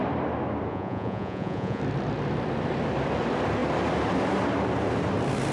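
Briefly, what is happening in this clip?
Motorcycle engine running as the bike rides up close.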